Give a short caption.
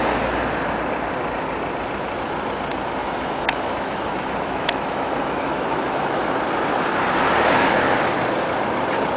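City street traffic.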